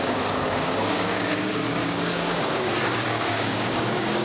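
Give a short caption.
Several dirt-track street stock race cars' engines running together, loud and continuous, their overlapping pitches rising and falling as the cars go around the track.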